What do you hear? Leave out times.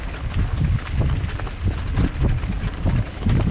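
Mountain bike riding down a rough, leaf-covered dirt trail: wind buffeting the microphone in a steady low rumble, tyres rolling over leaves and dirt, and frequent knocks and rattles as the bike hits roots and rocks.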